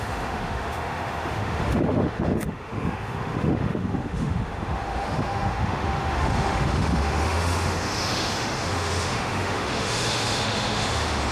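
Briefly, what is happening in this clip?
Tow trucks driving past one after another, a steady heavy-vehicle engine and traffic rumble.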